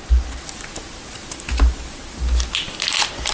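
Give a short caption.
A 2020 Contenders football fat pack's plastic-foil wrapper being crinkled and torn open by hand.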